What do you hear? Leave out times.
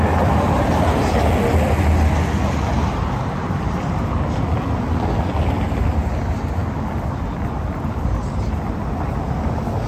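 Street traffic.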